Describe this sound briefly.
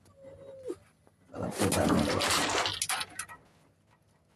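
Lineman's pliers and a bundle of electrical wires being worked: scattered sharp clicks and snips.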